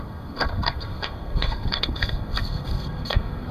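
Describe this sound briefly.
Irregular clicks and knocks from the chainsaw being handled, its engine not running.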